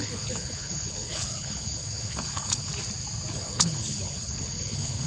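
Steady outdoor insect chorus: two high, even buzzing tones held throughout over a faint low rumble. A few brief clicks, the sharpest just under four seconds in.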